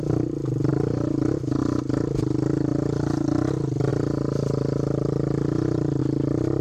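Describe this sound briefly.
Kawasaki KLX110 pit bike's single-cylinder engine running at a fairly steady speed while being ridden through brush.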